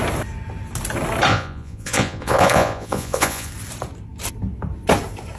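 A sliding glass door rolls briefly at the start. Then come several short knocks and clatters of kitchen work: bread, a knife and a plastic bento lunchbox being handled on a counter.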